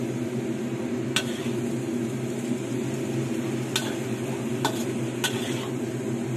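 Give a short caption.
A cooking utensil knocking and scraping against a pan while noodles are stir-fried and tossed.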